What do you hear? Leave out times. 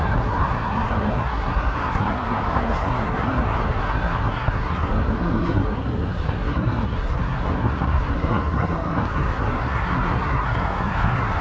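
Steady rush of wind on a bike-mounted action camera's microphone while riding, mixed with the continuous noise of car traffic passing on the road alongside.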